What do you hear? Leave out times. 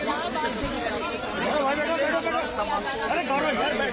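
Indistinct chatter of many people talking at once, overlapping voices with no single speaker standing out.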